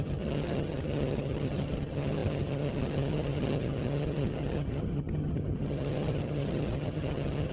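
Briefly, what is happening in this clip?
Wind rushing hard over the camera's microphone on a fast downhill run at about 40 mph: a steady, deep, loud rush with a few brief dips and faint knocks from the road.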